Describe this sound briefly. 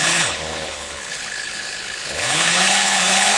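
Two-stroke chainsaw.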